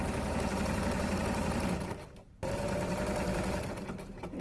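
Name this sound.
sewing machine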